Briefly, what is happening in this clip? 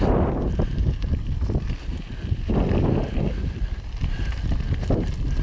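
Wind buffeting a helmet-mounted camera's microphone as a mountain bike rolls down a loose gravel trail.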